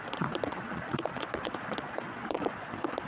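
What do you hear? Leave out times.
Rain falling: a steady hiss with many sharp, irregular drop hits close by.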